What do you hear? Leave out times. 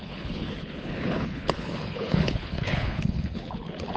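Wind rumbling on the microphone on open water.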